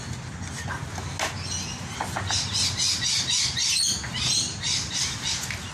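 A bird calling in a quick run of high chirps, some sliding in pitch, with a single sharp click about a second in.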